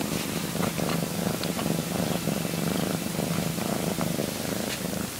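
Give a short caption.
Domestic cat purring steadily, close up.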